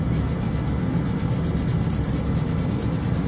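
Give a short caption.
A red crayon scribbling on a paper worksheet: continuous rapid back-and-forth colouring strokes, a soft scratchy rubbing.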